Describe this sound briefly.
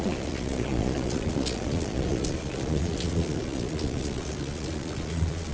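Steady rain with rolling thunder.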